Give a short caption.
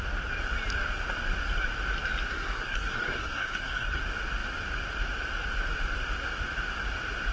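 Steady rush of water pouring over a low river weir, with a low rumble underneath.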